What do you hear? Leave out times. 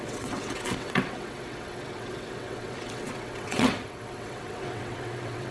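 Plastic lid and frame of a wall-mounted hanging kitchen trash bin being handled.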